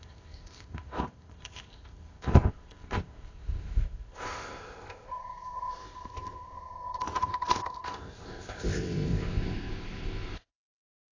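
Jeep Patriot being started: a few sharp clicks and knocks of door and keys, a steady high warning chime for about three seconds, then the four-cylinder engine starts and runs low before the sound cuts off abruptly.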